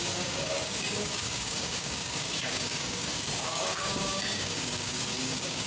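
Chicken pieces, broccoli and long beans frying in oil in a nonstick pot, a steady sizzle with a few short, sharp clicks scattered through it.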